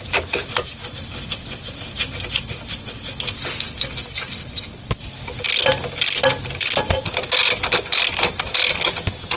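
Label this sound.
ratchet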